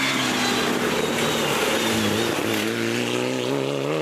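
Mitsubishi Lancer Evolution rally car's turbocharged four-cylinder engine running at high revs. The pitch eases slightly at first, then holds steady with a slight waver from about two and a half seconds in.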